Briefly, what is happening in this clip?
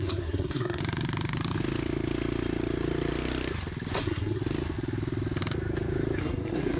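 Pit bike engine running under throttle, its note rising and falling again and again as the bike is ridden along a bumpy dirt trail. Rattles and knocks from the bike over the rough ground run through it.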